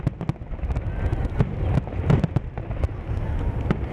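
Fireworks display: aerial shells bursting in quick succession, many sharp bangs and pops over a continuous low rumble of overlapping booms.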